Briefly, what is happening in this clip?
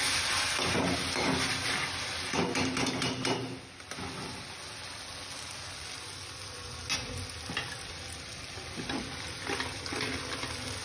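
Sliced onions sizzling in hot oil in a steel kadhai while a metal spatula stirs and scrapes them around the pan.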